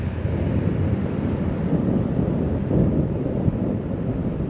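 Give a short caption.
Wind rushing over the microphone and road noise through the open window of a moving pickup truck.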